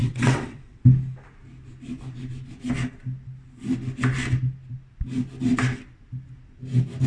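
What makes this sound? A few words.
knife cutting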